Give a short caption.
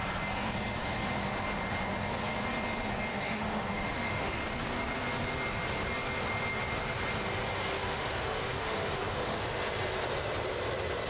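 Jet airliner engines running loud over a steady rumble.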